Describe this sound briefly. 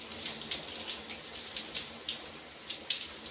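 Shower spray running steadily and splashing onto a person's head and hair and into the tub, with irregular splatters as the water falls through his hands and hair while he rinses.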